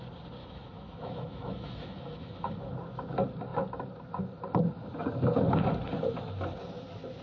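Lake water splashing and slapping against a small sailboat's hull as the hull tips over onto its side, with wind on the microphone. Irregular splashes throughout, the loudest about four and a half and five and a half seconds in.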